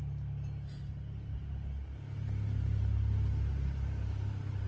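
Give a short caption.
Diesel engine idling.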